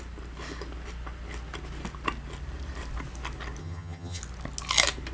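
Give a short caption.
Crispy fried birria taco being bitten and chewed close to the microphone.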